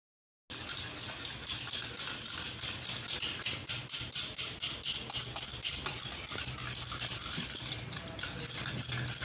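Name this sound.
stirring utensil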